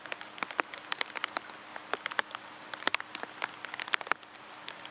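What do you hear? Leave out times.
Steady rain falling on foliage.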